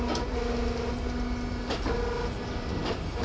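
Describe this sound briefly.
Hydraulic concrete block-making machine at work as a pallet of freshly moulded blocks is pushed out along its chain conveyor.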